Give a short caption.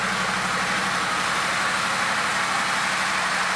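2017 Harley-Davidson Street Glide Special's Milwaukee-Eight 107 V-twin, fitted with a Heavy Breather air cleaner, starting.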